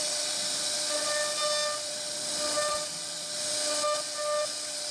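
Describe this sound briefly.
CNC router spindle running with a steady high-pitched whine and hiss as its bit cuts a relief carving into a solid wood panel.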